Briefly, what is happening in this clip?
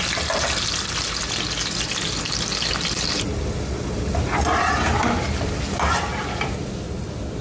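Sausages sizzling as they fry in hot oil in a pot, with a metal slotted spoon clinking against them and the pot as they are turned.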